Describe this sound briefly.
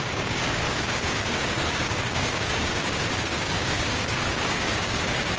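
Steady rain, an even hiss, with three sharper single drop impacts standing out.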